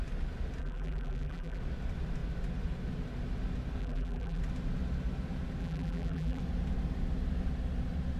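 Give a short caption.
A Ford's engine and road noise while it is driven at a steady speed: a low, even drone that does not change.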